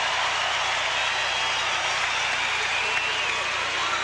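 Arena crowd noise: a steady, loud wash of many voices, unchanging over the four seconds, as heard through a television broadcast.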